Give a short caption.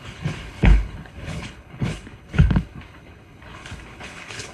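A hedgehog snuffling and sniffing at a wooden floor in short, irregular rustly sniffs.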